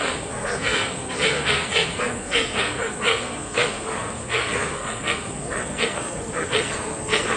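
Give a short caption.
Tropical forest ambience by a creek: a steady, high-pitched insect drone under a dense chorus of rapid, repeated chirping animal calls.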